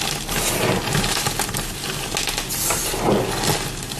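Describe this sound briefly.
Dyed chalk blocks being bitten and chewed close to the microphone: a long run of irregular dry crunches and crumbling, with the dye having made the chalk crunchy.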